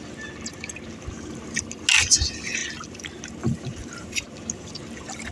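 Water splashing at the side of a small outrigger boat as hands work in the sea, with one sharp splash about two seconds in among quieter small splashes and knocks.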